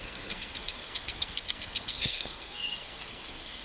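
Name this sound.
animal call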